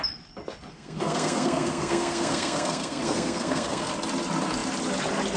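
Water running from a rainwater tank's tap and splashing into a plastic pier-cap mould held under it to rinse it clean. The flow starts about a second in and cuts off suddenly near the end, with a brief high squeak just before it starts.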